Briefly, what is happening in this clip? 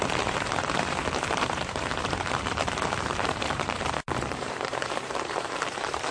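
Heavy rain falling on grass and wet concrete: a steady, dense patter.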